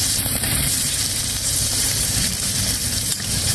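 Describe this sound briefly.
Chopped tomatoes frying in hot oil in a small kadai, a steady sizzling hiss.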